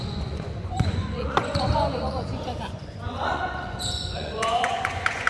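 Basketball being dribbled on a wooden court floor during play, with players' voices calling out in a large hall and a run of quick sharp ticks near the end.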